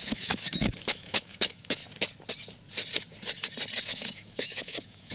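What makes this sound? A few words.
digging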